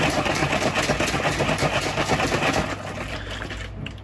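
Liquid sloshing fast and rhythmically in a 1.5-litre plastic bottle of water and fertilizer powder shaken hard by hand to dissolve the powder into a stock solution. The shaking stops about three seconds in.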